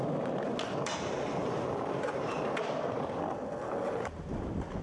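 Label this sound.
skateboard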